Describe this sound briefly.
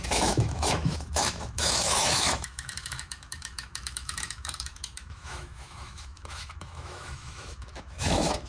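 Paper and stationery handled close to the microphone while decorating a journal.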